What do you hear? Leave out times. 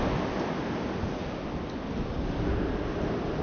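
Sea waves washing against a rocky shore, with wind on the microphone.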